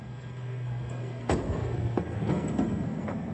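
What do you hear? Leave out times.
The van's 2.4-litre four-cylinder engine idling with a steady low hum.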